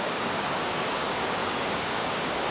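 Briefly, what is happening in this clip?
Steady rain falling, an even rushing hiss that holds at one level throughout.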